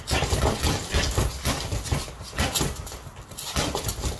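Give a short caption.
Boxing gloves hitting an Everlast Powercore freestanding punching bag in quick combinations.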